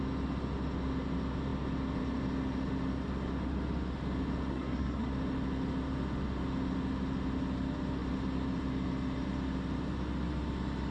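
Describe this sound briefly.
Volvo excavator's diesel engine running steadily under work.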